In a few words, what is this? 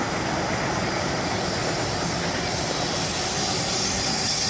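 train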